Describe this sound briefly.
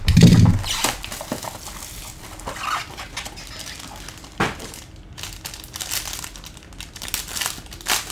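Trading-card packaging being handled and opened.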